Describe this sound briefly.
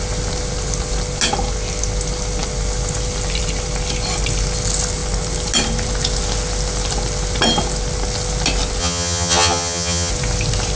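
Urad dal and taro-leaf vadas sizzling steadily in hot oil in a kadhai. A steel slotted spoon clicks against the pan several times as the vadas are turned over.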